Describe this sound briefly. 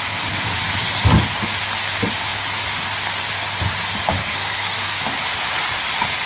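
Marinated chicken pieces sizzling in hot oil in a nonstick frying pan: a steady frying hiss with a few sharp clicks and pops.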